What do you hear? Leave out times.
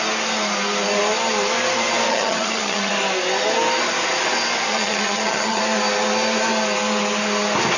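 Vacuum cleaner running steadily, its motor pitch dipping now and then.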